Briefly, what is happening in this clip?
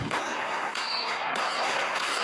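Rapid handgun fire at steel plate targets, the plates clanging and ringing with each hit, in three fast strings.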